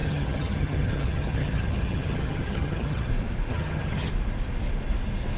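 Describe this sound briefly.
Railway passenger coaches rolling slowly past on the platform track: a steady low rumble of steel wheels on the rails, with an occasional click over the rail joints.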